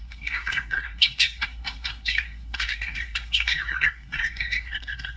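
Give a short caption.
Budgerigars chattering and warbling.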